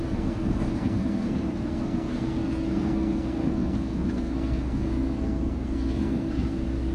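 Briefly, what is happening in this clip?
Canal tour boat's engine running steadily: a constant hum over a low rumble.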